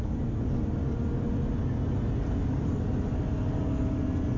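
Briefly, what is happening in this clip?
BMW E36's 3.0-litre stroker straight-six (S50B30 crank and pistons in an M50 iron block, X-pipe exhaust) running hard under load inside the cabin, its pitch rising as it pulls through the gears a couple of times. It sounds healthy in the driver's judgment.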